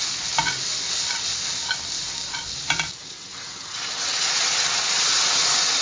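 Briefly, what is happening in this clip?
Oil and lemon zest sizzling in a hot frying pan, surging several times into loud hissing as hot water goes into the hot oil, with light clicks as raw trofie pasta is tipped into the pan.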